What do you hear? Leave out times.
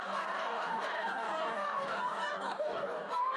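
A group of men and women laughing loudly together, many overlapping laughs at once.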